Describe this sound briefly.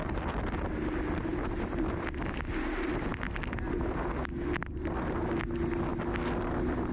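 Wind buffeting the microphone over the steady drone of a small boat's engine running at speed, with the hull pushing through choppy water.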